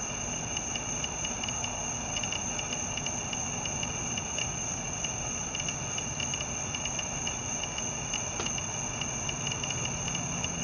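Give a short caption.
Insects chirring steadily.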